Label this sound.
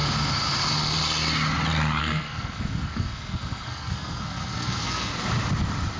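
vehicle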